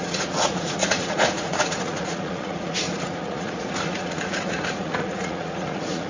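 Table knife scraping over the crusty cut face of a multi-seed bun, spreading margarine in a series of short rasping strokes, then a sharp knock near the end.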